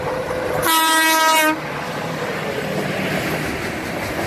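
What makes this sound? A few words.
passenger train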